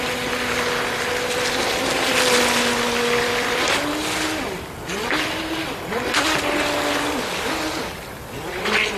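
Brushless-motor Turbo Vee 2 RC speedboat running on the water: a steady motor whine that dips and rises in pitch again and again in the second half, over the hiss of spray with a few sharp splashes.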